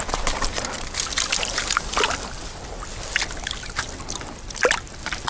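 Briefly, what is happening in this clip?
Light, irregular splashes and drips of lake water as a small hooked Arctic grayling is landed.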